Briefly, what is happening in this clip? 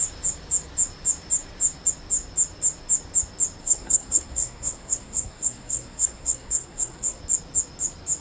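Tambo cricket (Modicogryllus siamensis), a small field cricket, singing.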